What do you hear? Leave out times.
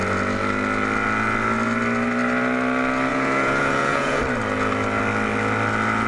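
Racing motorcycle engine heard from onboard the bike, held at high revs with a few short breaks in its note.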